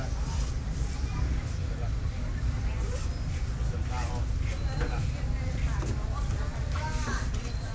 Soundscapes > Other
250722 095858 PH Travelling in a jeepney
Travelling in a jeepney (binaural, please use headset for 3D effects). I made this recording while sitting on the bench at the right side of a jeepney (with the rear of the vehicle on my left, and the front on my right), travelling from Calapan city to Puerto Galera, through the province of Oriental Mindoro (Philippines). At the beginning of the file, one can hear the atmosphere of the jeepney station while I’m waiting that the vehicle will go. At #0:42, the driver starts the engine and the trip begins. One can hear the noise from the vehicle and the traffic while we travel through the street of the city, as well as the voices of the passengers talking with each others. Then, at about #17:50, the vehicle will stop for around 10 minutes at a place called Singko, waiting for additional passengers. One can hear the traffic around, as well as the conversations between people in the vehicle.
atmosphere, binaural, Calapan-city, field-recording, jeep, motorcycles, Oriental-Mindoro, Philippines, traffic, vehicles